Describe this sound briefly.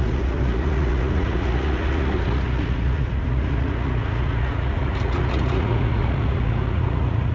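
Honda Super Cub C125's single-cylinder four-stroke engine and exhaust running while riding through town streets. Its pitch rises and falls as the bike speeds up and slows, over a steady rush of wind and road noise.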